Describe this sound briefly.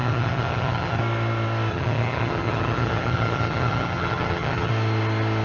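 Wood-Mizer LT40HD sawmill's engine idling.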